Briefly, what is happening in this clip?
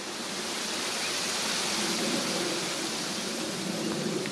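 Outdoor ambient noise.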